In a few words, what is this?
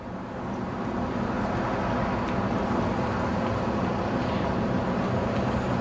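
road traffic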